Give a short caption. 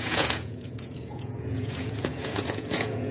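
Plastic bubble-wrap mailer crinkling and tearing as it is cut open with scissors and handled, in irregular sharp crackles.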